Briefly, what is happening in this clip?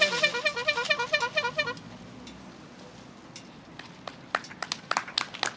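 Two rapid runs of short, high-pitched comic toots.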